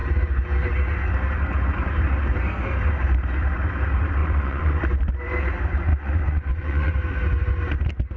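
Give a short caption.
Onboard sound of a small electric Power Racing Series kart at speed. The electric motor whines in pitch that rises and falls as the kart speeds up and slows through the corners, over a heavy rumble of wind and road noise on the microphone.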